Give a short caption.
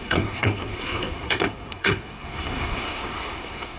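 White enamel tray being set onto a refrigerator shelf, clinking and knocking against it.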